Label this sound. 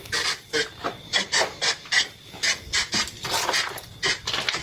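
footsteps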